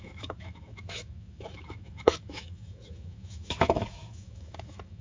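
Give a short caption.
A spatula tamping cornstarch down hard inside its cardboard box.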